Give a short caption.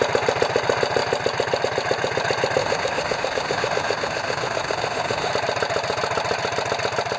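Mazda CT 1147cc air-cooled engine running steadily on a test stand, with a fast, even beat of firing pulses.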